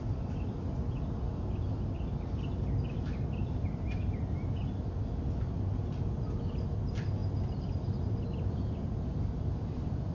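Outdoor ambience: a steady low rumble with small birds chirping on and off.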